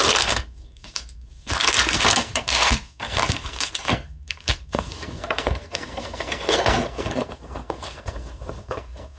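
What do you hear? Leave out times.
Plastic wrapping on a hockey-card hobby box tearing and crinkling as the box is opened by hand. Irregular bursts of rustling and small clicks.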